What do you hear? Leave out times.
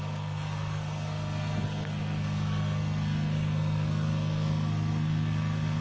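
Small single-engine propeller airplane taking off at full power.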